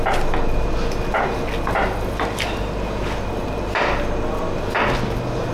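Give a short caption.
Irregular light knocks and clinks of eggplant chunks and minced meat being set and pressed by hand into a round steel tray, over a steady low hum.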